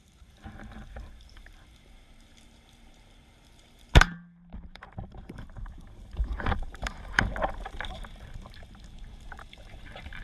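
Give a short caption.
Underwater sound on a spearfishing dive.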